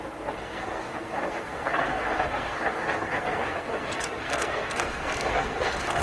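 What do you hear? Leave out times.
Siemens-built vintage electric locomotive hauling a short freight train past.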